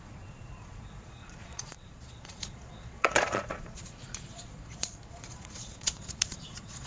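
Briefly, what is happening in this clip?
Small carburetor parts being cleaned by hand: irregular scratchy rubbing and scraping strokes with light clicks of metal parts, coming in spells with short pauses between.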